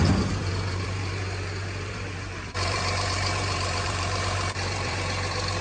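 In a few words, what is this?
truck engine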